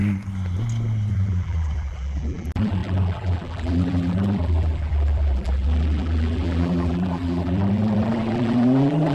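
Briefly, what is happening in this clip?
Ariel Nomad 2's turbocharged four-cylinder engine being driven hard on a gravel rally stage, revving up through the gears and dropping back again and again as the driver lifts off and brakes for bends.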